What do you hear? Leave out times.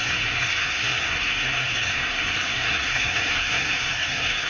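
A BMW touring motorcycle's engine and road noise at a steady highway cruise, with heavy wind rush over the microphone. The engine tone stays level throughout, holding one speed.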